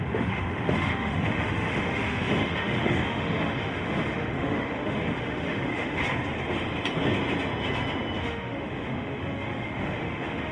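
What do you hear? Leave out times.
CSX freight train rolling past: a steady rumble of wheels on rail, with scattered sharper clicks.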